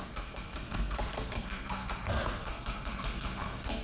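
A fork beating eggs by hand in a bowl: a rapid, even run of clicks as it strikes the bowl.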